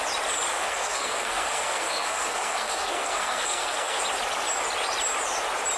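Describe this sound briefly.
A shallow stream running over stones, with scattered high chirps of birds or insects.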